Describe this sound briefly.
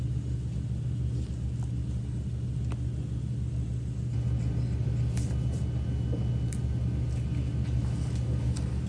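Steady low room hum, with a few faint clicks.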